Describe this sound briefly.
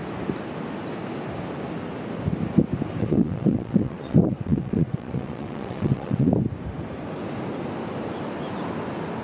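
Outdoor wind buffeting a camera's built-in microphone.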